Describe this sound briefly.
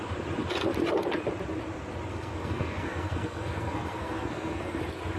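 Freight train's wagons rolling past at a distance.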